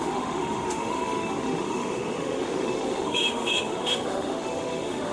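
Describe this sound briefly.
Diesel engines of a JCB 3DX backhoe loader and an Eicher tractor running steadily while the backhoe dumps soil into the tractor trolley.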